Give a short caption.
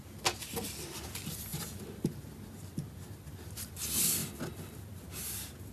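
Pencil work and small paper cards being handled and laid down on a tabletop: faint scattered rustles and soft taps, a few sharper than the rest.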